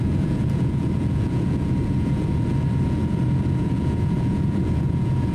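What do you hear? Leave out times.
Boeing 777-200 jet engines and airframe heard from inside the cabin during the takeoff roll, a loud steady roar with a thin high whine running through it, as the airliner accelerates and lifts off.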